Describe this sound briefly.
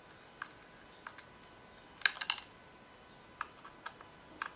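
Light clicks and taps of a small screwdriver and screws against the plastic housing of an Electrolux iron being taken apart. The clicks come singly.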